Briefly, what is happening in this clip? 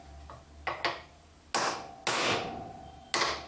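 Hammer blows on a Daihatsu F10 tail-shaft yoke to drive out a rusted-in universal joint.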